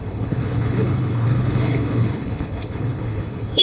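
Motorcycle engine running under way at speed, a steady low hum with wind rushing over the microphone. A brief sharp sound comes just before the end.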